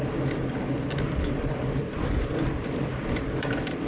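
Mountain bike tyres rolling over a sandy dirt road: a steady rolling hum with light rattles from the bike. There are a couple of sharper knocks near the end.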